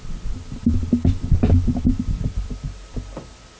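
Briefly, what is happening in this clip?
Cardboard trading-card boxes being handled and set down on a desk mat.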